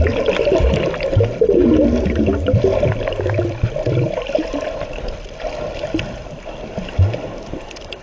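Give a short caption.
Water sloshing, gurgling and splashing, muffled as heard by a waterproof camera at the surface dipping in and out of the water.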